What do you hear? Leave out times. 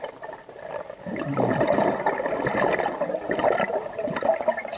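A scuba diver breathing through a regulator underwater.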